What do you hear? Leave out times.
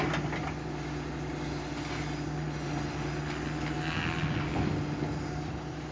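Hitachi EX200 tracked excavator's diesel engine running steadily as its steel tracks clank and rattle across a steel barge deck.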